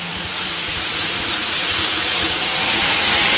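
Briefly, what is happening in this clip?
N-scale model trains running on the layout track: a steady rushing rumble of small wheels on the rails with a low motor hum.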